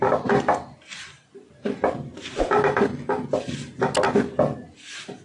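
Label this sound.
spatula stirring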